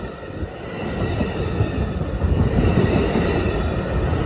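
Amtrak California double-deck passenger coaches rolling past, a steady rumble of steel wheels on the rails that grows a little louder after the first second.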